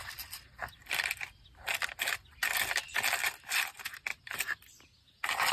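Fishing lures and their treble hooks clicking and rattling in the compartments of a clear plastic tackle box as a hand rummages through them, in short irregular bursts with brief pauses.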